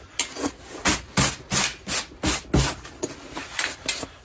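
Cast-iron flathead motorcycle cylinder being shifted and handled on a wooden workbench: a string of irregular knocks and scrapes, about three a second.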